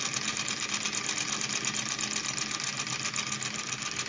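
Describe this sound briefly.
Wilesco M60 model hacksaw, belt-driven by a Stirling engine, clattering rapidly as its blade reciprocates across a pencil.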